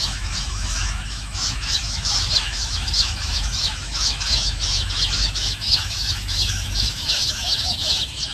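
Jungle bush quail calls: a steady, rapid run of high chirps, about four a second.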